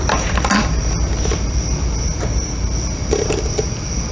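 Two light knocks in the first second, the second one louder, as a wooden-stocked bolt-action rifle is handled, with a weaker one later. Under them runs a faint, steady, high-pitched tone.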